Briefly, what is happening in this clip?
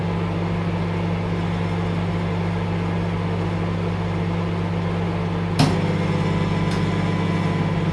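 Microwave oven running with a steady hum.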